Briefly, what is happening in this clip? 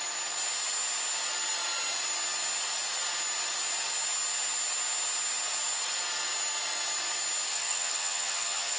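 Corded electric drill running at steady high speed with a high whine, a roller in its chuck and a coin held against the roller to take glue residue off the coin's face.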